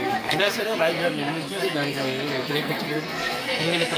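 A man speaking, with other voices chattering behind him.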